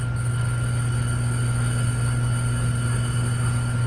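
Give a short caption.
Small electric motor of a tumbler spinner running steadily, a low hum, turning a freshly resin-coated tumbler so the wet epoxy levels out.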